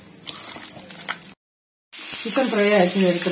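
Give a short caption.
Raw chicken being mixed by hand with masala in a steel bowl: irregular wet squelches and light clicks against the metal.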